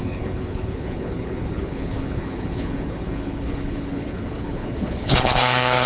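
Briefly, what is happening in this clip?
Daewoo BH120F coach's engine running low as the bus creeps forward.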